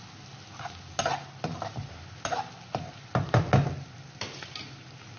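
A slotted steel spatula stirs chopped onions and green chillies frying in oil and butter in a coated wok over high flame. The food sizzles steadily throughout, and the spatula scrapes and knocks against the pan at irregular moments.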